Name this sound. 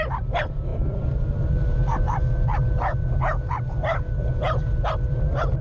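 dog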